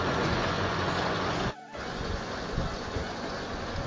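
Safari jeep's engine running steadily, heard from inside the open cabin. About two seconds in, the sound drops out for a moment and gives way to a rougher rumble of the vehicle moving along the forest track.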